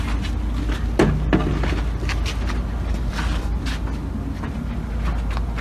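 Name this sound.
knock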